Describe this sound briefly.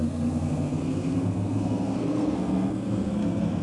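Pack of vintage modified stock cars racing, their engines revving up and down as the cars come through the turn. The engine notes swell and fade as the pack passes close several times.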